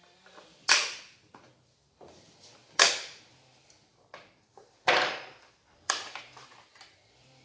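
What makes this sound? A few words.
tools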